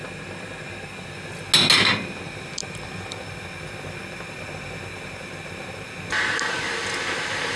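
A short, loud clatter of dishes as tomato quarters are tipped off a small plate into a steel pot of borscht, with one smaller click a second later. A faint steady hiss comes in near the end.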